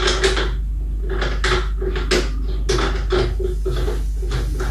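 A quick, irregular run of light clicks and taps from small parts being handled at a PCP air rifle's fill port, as the fill adapter comes off and the port cover is worked back into place.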